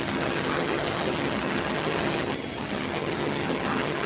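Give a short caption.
Freight train of ore hopper cars rolling past at close range: a steady rumble of steel wheels on rail, broken by irregular clacks as wheels cross the rail joints.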